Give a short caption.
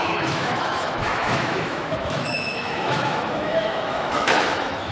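Squash ball being hit back and forth in a rally.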